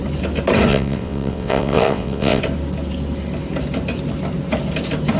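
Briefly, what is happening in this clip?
A cooking spoon stirring cooked ground beef with enchilada sauce and taco seasoning in a pan: wet scraping.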